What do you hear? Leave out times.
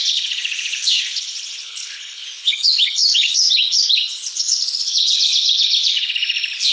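Songbirds singing.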